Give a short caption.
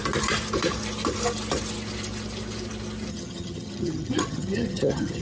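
A metal spoon stirring and scraping in a pan of simmering conch stew, with many short clicks and knocks of spoon on pan over a faint sizzle and a steady low hum.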